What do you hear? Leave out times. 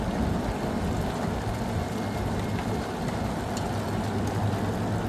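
Steady hiss of falling rain.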